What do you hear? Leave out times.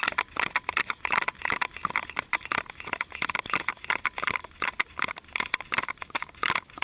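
Camera going into the sea.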